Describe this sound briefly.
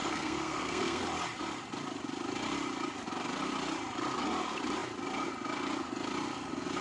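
Yamaha WR250R's 250 cc single-cylinder four-stroke engine running under constantly changing throttle on rocky single track, the revs rising and falling, with a few brief drops as the throttle is rolled off. Clatter from the bike over rocks and roots runs under the engine.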